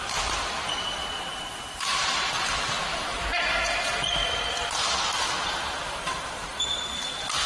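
Badminton rackets striking a shuttlecock in a doubles rally: sharp strikes, the three loudest about one and a half, four and a half and seven seconds in, with lighter taps between. Short squeaks of court shoes on the sports floor come between the hits.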